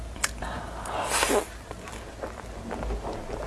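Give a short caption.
Close-miked eating of soft layered crepe cake with cream: wet mouth clicks and smacks as spoonfuls are taken and chewed, scattered irregularly.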